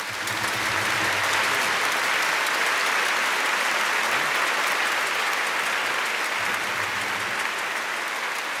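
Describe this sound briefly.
Audience applauding.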